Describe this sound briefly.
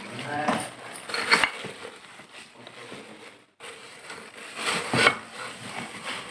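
Clear plastic bag rustling and crinkling as it is handled, with a few louder sharp crackles.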